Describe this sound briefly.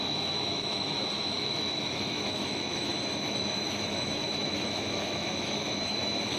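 Double-colour dog chew extruding machine running: a steady mechanical drone of motors and drive with a constant high-pitched whine.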